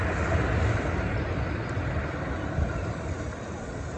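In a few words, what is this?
crowd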